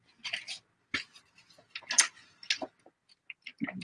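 Paper envelopes being handled and shuffled on a tabletop: a string of short, soft rustles and crinkles.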